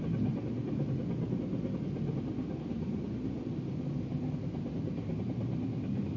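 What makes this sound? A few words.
steam train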